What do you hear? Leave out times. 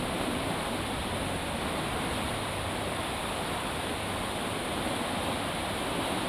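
A river in full flood rushing past: a steady, even rush of turbulent floodwater.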